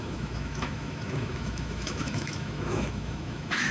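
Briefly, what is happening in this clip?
Plastic toy figures and a toy motorcycle being handled and set down on a cutting mat: a few faint clicks.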